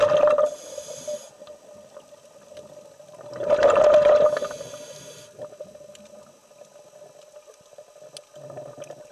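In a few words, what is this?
scuba regulator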